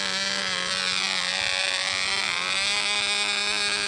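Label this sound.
model airplane engine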